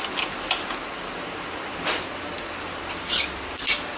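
Steel spanner wrenches clinking against a table router's collet nut and metal insert plate as the collet is tightened and the wrenches are set down: a string of sharp metallic clicks, the loudest near the end.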